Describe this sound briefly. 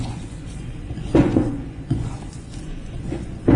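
A hand pressing and kneading cookie dough in a glass bowl, with a few sharp knocks against the glass.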